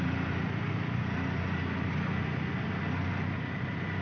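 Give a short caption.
Steady engine and road noise of a moving road vehicle, heard from inside it; the engine hum shifts pitch a few times.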